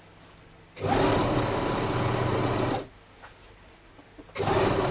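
Electric domestic sewing machine stitching a seam in two short stop-start runs: about two seconds of steady running, a pause, then about another second.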